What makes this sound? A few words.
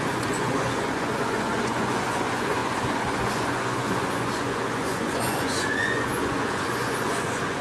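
background noise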